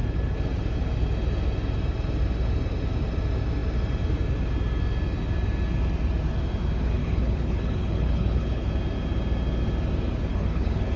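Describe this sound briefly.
Helicopter cabin noise in steady flight, heard from inside the cabin: a loud, even low rumble of rotor and engine with a thin steady high whine above it.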